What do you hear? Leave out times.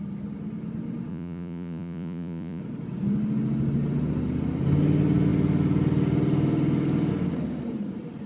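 6.5L V8 turbo diesel of a straight-piped GMC K2500 pulling hard under load, heard from inside the cab and building boost to about 9 psi.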